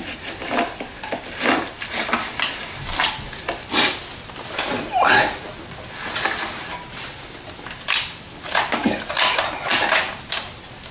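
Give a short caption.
Roller drive chain clinking and rattling as it is worked by hand onto a dirt bike's rear sprocket: many short, irregular metallic clicks with small pauses between.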